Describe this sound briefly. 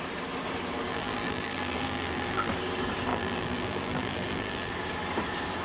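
Moving diesel-hauled passenger train heard from an open carriage window.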